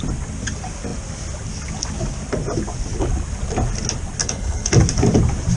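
Deck noise aboard a small fishing boat at sea: a steady low rumble of wind and water with scattered light clicks, and a louder knock about five seconds in.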